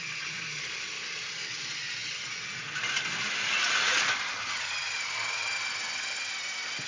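Battery-powered TrackMaster toy train motors whirring steadily as the engines run along plastic track, growing louder for a second or so around the middle as they come close.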